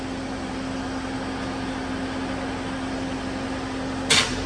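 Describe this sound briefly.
Engine-driven 800-amp welder humming steadily at idle.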